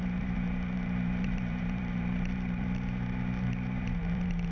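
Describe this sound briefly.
BMW F800GS parallel-twin engine running steadily as the bike rides along a dirt road, with tyre and gravel noise.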